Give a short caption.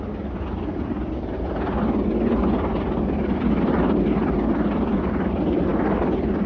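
Steam locomotive working hard with a train as it approaches and passes, its exhaust beats coming in a regular chuff.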